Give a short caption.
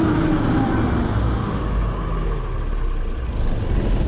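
FG Wilson generator set running down to a stop.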